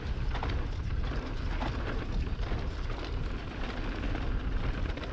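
Wind rumble on the microphone mixed with the tyre noise and clatter of an electric mountain bike descending a dirt trail.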